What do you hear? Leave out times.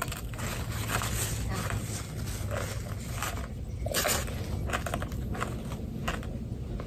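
A mouthful of small sour-coated candy pebbles being chewed.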